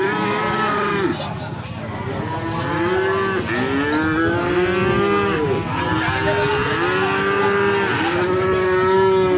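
Several goats bleating, long drawn-out calls overlapping one after another.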